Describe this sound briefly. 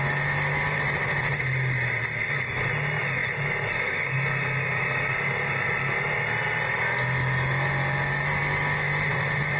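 Dirt-track Sportsman modified race car's V8 engine heard from inside the car at race pace.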